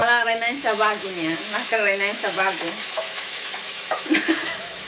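Food sizzling in a frying pan on a gas hob, a steady hiss. A person's voice sounds over it in the first three seconds, and there are a few light knocks after that.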